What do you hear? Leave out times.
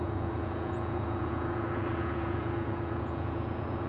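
Diesel-electric freight locomotives running.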